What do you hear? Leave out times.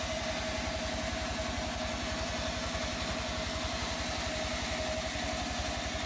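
Band sawmill running steadily: a continuous engine-driven machine hum with a fast even pulse underneath and a steady held mid-pitched tone, unchanging throughout.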